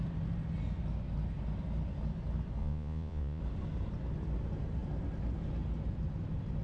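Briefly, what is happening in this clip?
Car engine idling: a steady low hum that does not change.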